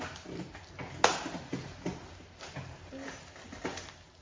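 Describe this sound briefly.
Handling of a small plastic object: scattered light clicks and rustles.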